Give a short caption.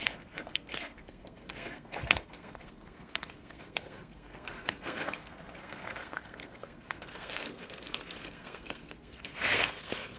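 A crinkly snack bag rustling and crackling as veggie chips are shaken out of it onto a wooden plate, in a string of irregular bursts.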